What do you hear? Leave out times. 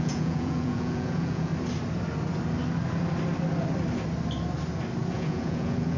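MAN Lion's Classic city bus's straight-six CNG engine (MAN E2876 LUH03) and ZF Ecomat six-speed automatic gearbox running under way, heard inside the passenger cabin.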